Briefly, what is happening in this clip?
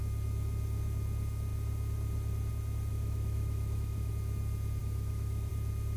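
Lycoming IO-360 four-cylinder, fuel-injected aircraft engine idling after a start, heard from inside the cockpit as a steady low drone, with a thin steady whine above it.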